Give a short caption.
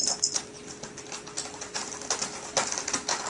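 Cats playing with a plastic circuit-track ball toy and scratcher: irregular light clicks and knocks.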